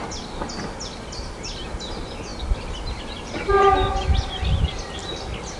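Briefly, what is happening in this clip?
Songbird singing a long, fast run of high repeated notes.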